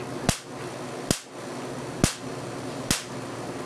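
Marx generator sparking across the discharge electrodes through salt-water mist: five sharp spark cracks, evenly spaced a little under a second apart. The slow firing rate is the sign of the generator being damp from the mist.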